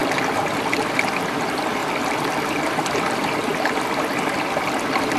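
Mountain stream flowing steadily, a continuous rush of water that cuts off just before the end.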